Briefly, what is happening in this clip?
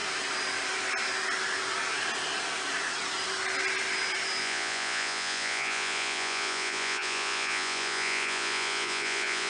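Hoover upright vacuum cleaner running with its hose and dusting tool in use: a steady motor hum under a rushing suction sound that rises and falls as the tool moves over fabric and window blinds.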